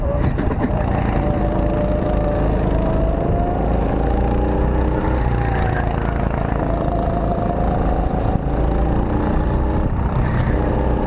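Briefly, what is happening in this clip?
Go-kart engine heard from on board at racing speed, its pitch climbing along the straights and falling away sharply as the kart slows for corners, several times over.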